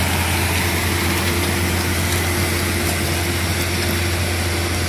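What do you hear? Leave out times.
A motor vehicle's engine running with a steady low drone, with the noise of passing cars.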